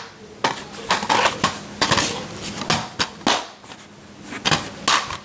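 Plastic DVD case being handled on a wooden tabletop: a string of sharp clicks and knocks as it is turned over and its hinged cover is snapped open.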